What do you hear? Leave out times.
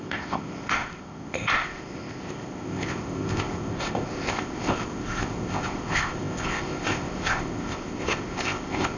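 Fork and wooden spoon mashing steamed pumpkin into a flour, sugar and butter mixture in a mixing bowl.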